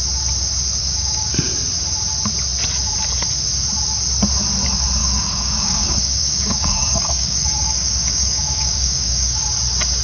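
Steady, high-pitched shrilling of insects in chorus. A faint short chirp repeats about twice a second beneath it, with a few soft clicks.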